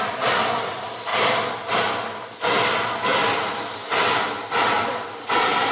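Narrow-gauge steam locomotive chuffing at a slow, steady beat: about eight sharp exhaust beats, each trailing off into a hiss.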